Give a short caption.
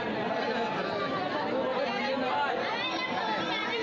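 Crowd chatter: many people talking over one another at a steady level, with no single voice standing out.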